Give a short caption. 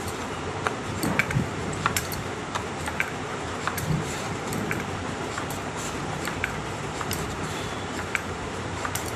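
Rolling pin rolling out a stuffed paratha on a board, with scattered light clicks and clinks from the pin and the bangles on the rolling hands, over a steady hiss.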